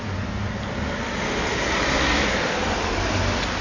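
Broad rushing background noise with a low rumble underneath, swelling slightly about halfway through and then easing off.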